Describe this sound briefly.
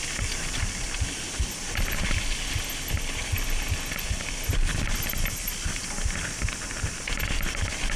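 Mountain bike riding fast down a dirt trail: steady hiss of tyres and rushing air with a low rumble, broken by irregular rattles and knocks of the bike over bumps, with several louder clatters.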